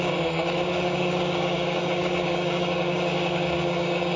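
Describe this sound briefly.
Aerosky F450 quadcopter's four electric motors and propellers droning steadily, heard close from the on-board camera. The pitch of the drone dips and wobbles briefly a few times as the throttle is adjusted.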